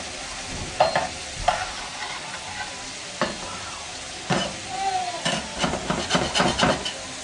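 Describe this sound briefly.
Steak patties sizzling steadily as they fry in hot oil in a skillet.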